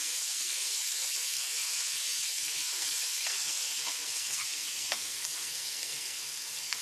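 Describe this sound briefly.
Pieces of liver frying in hot oil in a metal pan.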